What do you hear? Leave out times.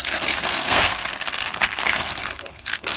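Clear plastic jewelry bags crinkling and rustling as they are handled, a dense crackle of many small sharp clicks.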